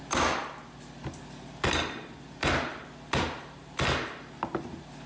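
Large Coolina knife chopping into a frozen rack of ribs on a wooden cutting board: five hard chops within about four seconds, coming closer together toward the end, with a few lighter taps between.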